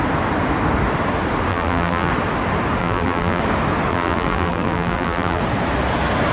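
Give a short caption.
Steady city road traffic: a continuous wash of passing cars.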